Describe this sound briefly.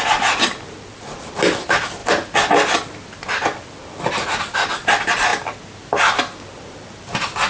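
A kitchen knife cutting a skinned red fish fillet into pieces on a bamboo cutting board: irregular runs of rasping knife strokes through the flesh and against the wood, with short pauses between them.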